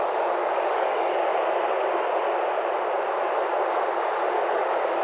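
Steady, even rushing noise of surf washing on a sandy beach, with no single wave or event standing out.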